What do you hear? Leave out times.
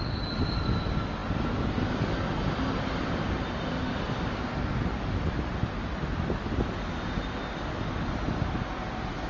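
Steady city traffic noise rising from the streets below, with wind rumbling on the microphone.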